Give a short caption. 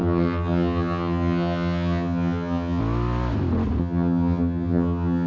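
ATV engine running under riding load.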